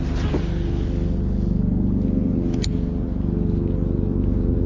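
A steady, low engine drone with an even stack of tones and no change in pitch. A single sharp click comes about two and a half seconds in.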